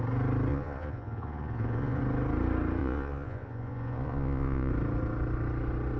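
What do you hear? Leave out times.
Motorcycle engine running while riding, with low wind rumble.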